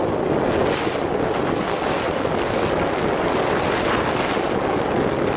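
Sea water rushing and splashing steadily against a ship's bow and hull, with wind buffeting the microphone.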